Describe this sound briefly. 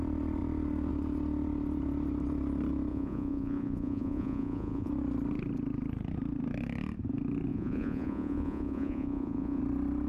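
Dirt bike engine idling with a fast, even beat after being started.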